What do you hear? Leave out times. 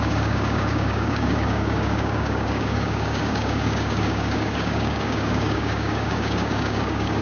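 Farm tractor's diesel engine running steadily under load while it drives a PTO-powered implement through wheat stubble, heard from the driver's seat, with the implement's working noise mixed in.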